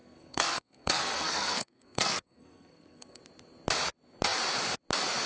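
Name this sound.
radio static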